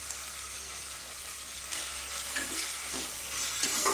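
Onions, tomatoes and ginger-garlic paste sizzling in hot oil in an aluminium pressure cooker, a steady hiss. From about halfway through, a metal slotted spoon stirs and scrapes against the pan, loudest near the end.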